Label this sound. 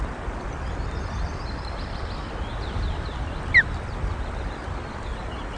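wind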